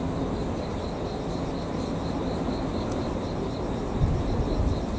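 An insect chirping in a fast, regular pulse, over a steady low rumble of rail-yard noise, with one low thump about four seconds in.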